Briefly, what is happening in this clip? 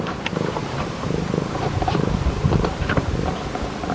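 Domestic cat purring steadily close up.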